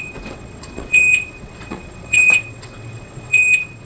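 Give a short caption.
Skylink HA 300 alert receiver beeping.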